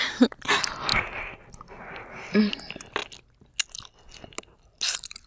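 Close-miked ASMR mouth sounds of a woman licking: wet smacking and tongue noises with scattered sharp wet clicks, and a short hum about two and a half seconds in.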